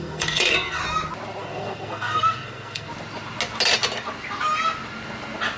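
Chickens clucking in short calls scattered through, the loudest about half a second in and another about three and a half seconds in.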